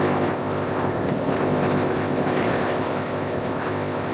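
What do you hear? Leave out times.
Wind rushing over the microphone of a small camera mounted on the outside of a moving car, with road noise underneath and a few brief louder gusts.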